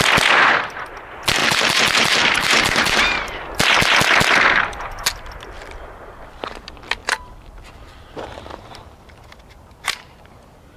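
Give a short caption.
Rapid semi-automatic fire from a Ruger .22 LR rifle shooting Remington Thunderbolt rounds.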